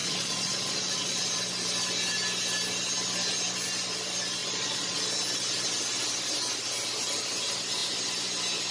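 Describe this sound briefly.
CNC wire EDM machine cutting through a thick metal block: a steady loud hiss from the sparking wire and the water jet flushing the cut, over a low hum. The hiss eases off briefly a few times.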